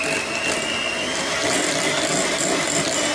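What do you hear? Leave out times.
Electric hand mixer beating cream cheese and butter in a glass bowl.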